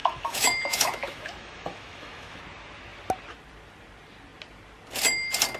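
Two short bursts of bright clinks, each with a brief high ring, about half a second in and again about five seconds in, over a faint steady room hiss.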